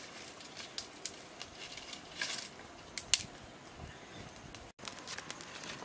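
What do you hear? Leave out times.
Small wood fire of dry twigs and sticks crackling, with irregular sharp snaps and pops over a steady low hiss.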